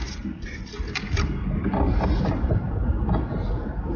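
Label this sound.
room noise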